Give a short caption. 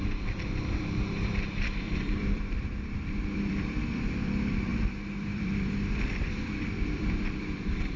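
Jet boat running: a steady engine drone with a low hum under a constant rush of noise.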